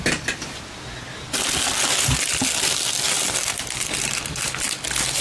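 Plastic zip-lock bag crinkling and rustling as hands pull it open, starting about one and a half seconds in after a few light clicks.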